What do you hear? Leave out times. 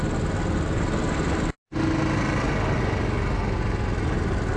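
Motorcycle engine running steadily under way, with a dense rush of wind and road noise.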